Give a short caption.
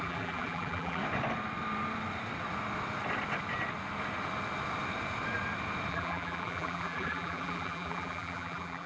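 Hitachi 310 hydraulic excavator's diesel engine running steadily under load as it digs and swings rock into a dump truck, with a few sharp knocks of rock along the way.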